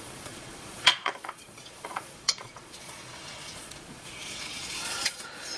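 A few sharp clicks and taps in the first half, as a loose steel craft blade and tools are handled on a hard table top. After that comes a soft rubbing as a sheet of polymer clay is handled.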